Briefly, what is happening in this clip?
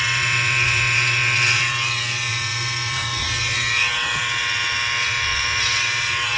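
Electric hair clipper running with a steady buzzing hum as it trims beard hair along the cheek line from sideburn to jaw.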